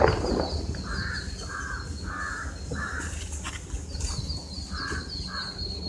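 The last of a firecracker blast dies away, then a crow caws faintly: four calls in an even row, a pause, and two more.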